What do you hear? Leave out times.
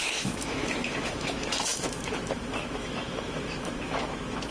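A person eating cold spicy mixed noodles (jaengban guksu) close to the microphone: chewing mouthfuls with irregular wet clicks and smacks.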